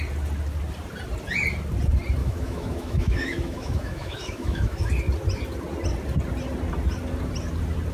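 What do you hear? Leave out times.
Birds calling.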